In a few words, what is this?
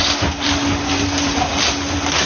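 fish landing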